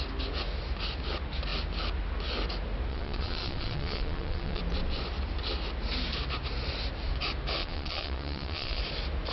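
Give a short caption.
Pencil lead scratching across sketchbook paper in many short, quick, irregular strokes, over a steady low hum.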